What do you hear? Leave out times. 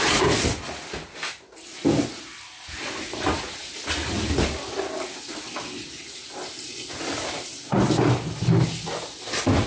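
Packaging being handled: plastic wrap and styrofoam packing rustling as they are pulled out of a cardboard box, with several knocks and thumps.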